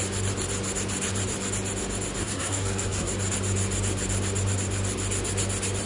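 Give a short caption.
Coloured pencil scratching rapidly back and forth on paper, shading in an area of colour in a steady stream of short strokes, over a steady low hum.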